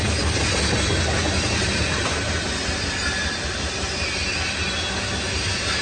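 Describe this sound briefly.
Freight train cars rolling past, a steady low rumble of steel wheels on the rails.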